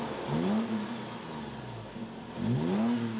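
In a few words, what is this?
car engine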